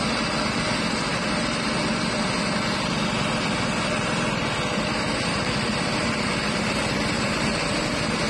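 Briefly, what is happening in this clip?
Diesel engine of a loaded Mitsubishi Colt Diesel light truck running steadily under heavy load as it forces its way slowly through thick mud.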